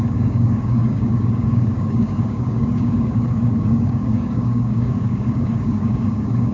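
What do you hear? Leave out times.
Steady low rumble and hum of a ship's engine and machinery, heard on the bridge while underway, with a faint high steady tone above it.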